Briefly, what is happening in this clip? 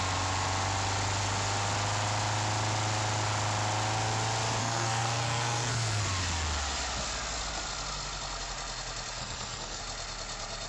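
Ford Escort Mk3 1.6's four-cylinder engine, on twin Weber 40 DCNF carburettors, held at raised revs during mixture setup.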